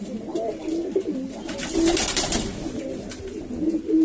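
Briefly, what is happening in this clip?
Several domestic pigeons cooing continuously, low overlapping coos. About six short rustling bursts are scattered through.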